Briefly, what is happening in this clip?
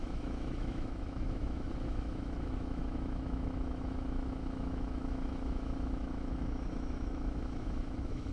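Motorcycle engine running at a steady speed while riding, a constant engine tone under a low rush of wind noise on the microphone.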